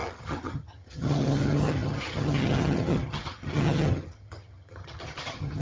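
Clothing being fastened on: long rasping pulls with rustling from about a second in, a shorter pull near the four-second mark, and fainter rustling at the end. A long boot zip drawn up a tight shaft would make this sound.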